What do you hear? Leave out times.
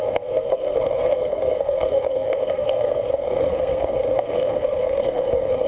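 Steady rush of wind and tyre noise on a camera riding along on a cyclocross bike at race pace.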